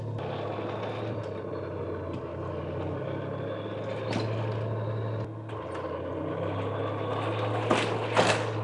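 A 1/8-scale all-metal Heng Long Tiger 1 RC tank driving out of its crate onto a rubber ramp: a steady mechanical drone that changes level a few times as it moves, with a knock about halfway through and two more near the end.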